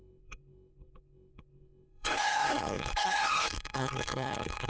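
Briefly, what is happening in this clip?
Harsh, overdriven live-stream audio with held horn-like tones.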